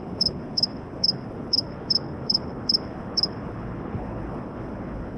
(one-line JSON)
{"title": "köln, genter str. - grille / cricket", "date": "2010-06-29 23:25:00", "description": "lonely cricket in ivy bush. warm summer night.", "latitude": "50.94", "longitude": "6.94", "altitude": "54", "timezone": "Europe/Berlin"}